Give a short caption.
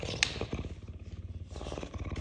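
Cougar purring: a continuous low, tractor-like rumble.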